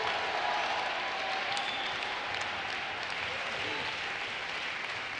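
A church congregation applauding steadily, the clapping slowly dying away.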